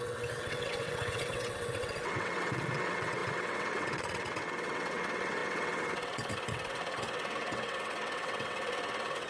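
Electric hand mixer running, its beaters whipping eggs in a glass bowl; the motor note changes to a higher one about two and a half seconds in. Near the end the mixer is switched off and winds down with a falling whine.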